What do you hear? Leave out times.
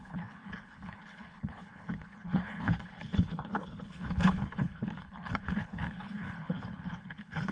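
Hobie Adventure Island sail kayak underway: water sloshing against the hull, with many irregular knocks and rattles.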